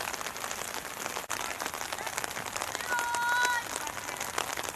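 Steady outdoor noise with fine, dense crackling throughout. About three seconds in, a voice shouts one long held call lasting under a second.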